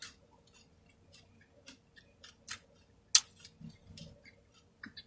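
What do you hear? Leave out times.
Close-up chewing of a crunchy Doritos taco shell: irregular crisp crunches and wet mouth clicks.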